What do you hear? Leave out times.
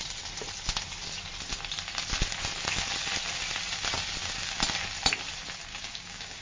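Freshly added chopped onion frying in hot oil in a metal kadhai, sizzling steadily, with clicks and scrapes of a perforated metal spoon stirring it against the pan.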